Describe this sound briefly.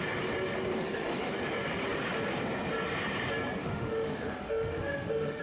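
Tobu 60000-series electric commuter train running past at a level crossing: its traction motors whine and climb in pitch over the wheels' rumble on the rails.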